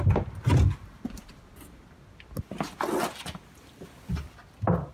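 PVC pipe and fittings being handled against plastic tubs: scattered light plastic knocks, a brief scraping rub about three seconds in, and a sharp knock just before the end, the loudest.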